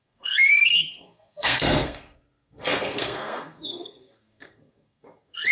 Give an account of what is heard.
Sound effects > Objects / House appliances
DOORWood-Samsung Galaxy Smartphone, CU Master Bathroom, Door Open, Close Nicholas Judy TDC
A master bathroom door opening and closing.